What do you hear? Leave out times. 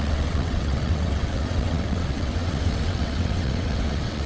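Steady low rumble of vehicle engines and traffic.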